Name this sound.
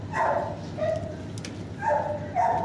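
dog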